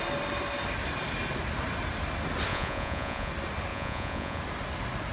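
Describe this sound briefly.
Steady low rumble of busy city street traffic, with buses passing.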